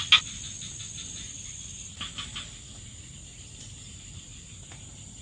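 Steady high-pitched drone of insects such as crickets or cicadas, its highest tone dropping out about two seconds in. Short chirps come in quick runs of three, near the start and again about two seconds in.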